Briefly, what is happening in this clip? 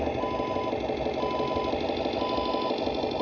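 Tamiya Scania 770 RC truck's sound unit playing a simulated diesel engine running, thin and without much bass through its small speaker.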